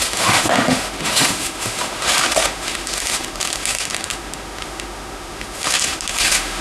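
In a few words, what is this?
plastic packaging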